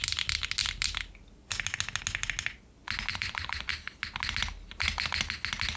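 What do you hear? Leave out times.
Steady fast typing on a SingaKBD Unikorn mechanical keyboard with factory-lubed HMX Cheese linear switches on an aluminium plate under GMK keycaps: a dense run of higher-pitched clacking keystrokes.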